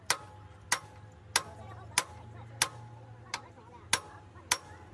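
Sledgehammer striking a heavy truck's rear brake drum in a steady rhythm, about nine blows at well under two a second. Each blow is a sharp metallic clank with a short ring, as the drum is knocked loose from the hub.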